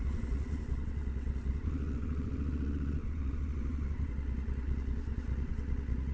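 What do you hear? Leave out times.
Honda CRF1000L Africa Twin's parallel-twin engine running steadily while under way.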